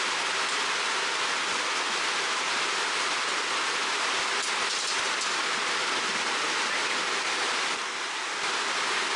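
Steady rushing of a mountain stream, with a few faint clicks about halfway through.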